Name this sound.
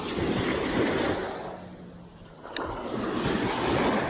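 waves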